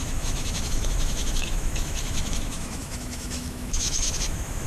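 Toothbrush bristles scrubbing the steel slide of a Smith & Wesson M&P Shield .40 pistol to brush off gunpowder residue, in rapid scratchy strokes. A short pause comes before a final, louder burst of scrubbing near the end.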